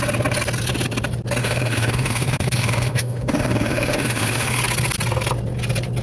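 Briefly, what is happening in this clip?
A knife blade scraped in repeated short strokes along a wooden Lee Enfield rifle stock, shaving off cosmoline-soaked old finish, over a steady low hum.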